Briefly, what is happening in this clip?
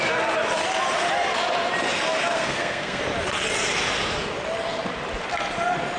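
Ice hockey rink ambience.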